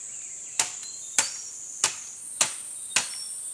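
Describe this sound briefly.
Bamboo being chopped with a hand tool.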